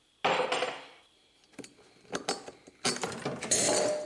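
Metal parts of an Atlas Copco LE20 compressor pump clanking as it is taken apart. A sharp clank comes about half a second in, a few light clinks follow, and near the end there is a longer clatter that leaves a steady ringing note.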